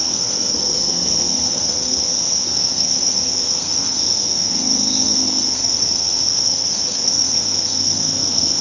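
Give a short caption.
Steady, high-pitched insect chorus.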